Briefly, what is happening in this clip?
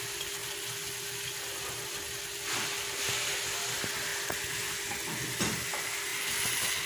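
Ground beef and diced red bell pepper sizzling steadily in a stainless steel frying pan while the last of the meat's liquid cooks off.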